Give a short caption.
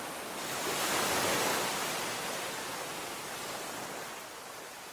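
Ocean surf breaking and washing up a sandy beach. The sound swells and ebbs with the waves.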